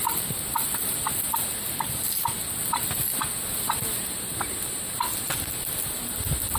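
Turkeys giving short, separate calls, roughly two a second, which grow sparser in the second half.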